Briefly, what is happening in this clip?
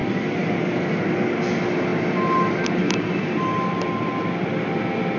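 Automatic car wash heard from inside the car: a steady rush of water spray and rotating wash brushes working over the body, with a few sharp clicks and brief steady tones.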